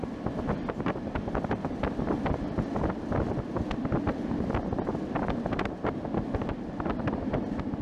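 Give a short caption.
Heritage tram running through a tunnel.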